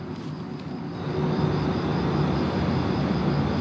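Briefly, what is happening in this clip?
Crickets chirping in a steady high trill over a continuous low rumbling noise.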